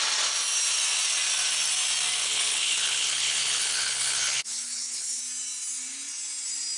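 Angle grinder with a cut-off wheel cutting through a metal exhaust pipe: a loud, steady metal-cutting screech over the motor's hum. About four and a half seconds in, the sound changes abruptly and becomes somewhat quieter, with the motor tone sitting higher.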